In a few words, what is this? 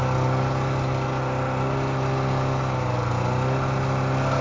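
snowmobile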